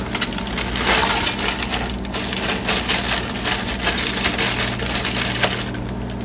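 Thin plastic zip-top bag crinkling and rustling as it is handled and shaken to empty chopped celery into a pot, with a brief louder burst near the end.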